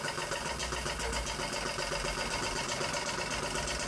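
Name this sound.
model steam engine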